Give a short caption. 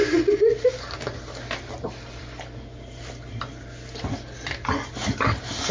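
Boxer puppy and adult boxer playing, giving short whines and grumbles.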